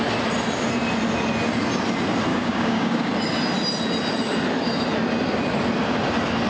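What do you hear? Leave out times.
Cars of a BNSF intermodal freight train rolling past: a steady rumble of steel wheels on rail.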